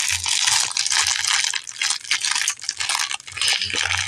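Clear plastic packaging crinkling and crackling as hands work at opening a bagged figure, a continuous run of fine crackles.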